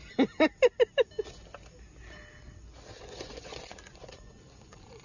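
A person's voice: a quick run of about six short pitched syllables, about five a second, then soft rustling.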